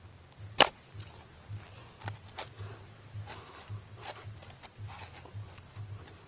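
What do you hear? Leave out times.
Serrated knife blade cutting a notch into the fleshy base of a papaya stem, giving sharp crisp clicks and snaps.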